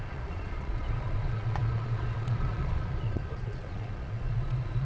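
Diesel engine of an approaching streamlined cab-unit locomotive running with a steady low rumble as it pulls a passenger train, with a few faint ticks over it.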